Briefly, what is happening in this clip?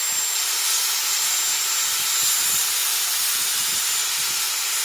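Handheld electric power tool running on a wooden tabletop, a loud steady hiss with a thin high whine.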